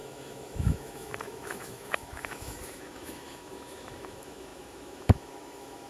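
Small gasless MIG welder idling on a modified sine wave inverter, giving a faint steady electrical buzz. Over it come a few light handling knocks and clicks, and one sharp click about five seconds in.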